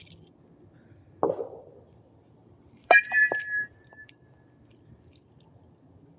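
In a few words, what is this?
bat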